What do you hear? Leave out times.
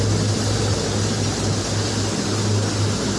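Steady hiss with a low hum underneath, like a machine or fan running in the room.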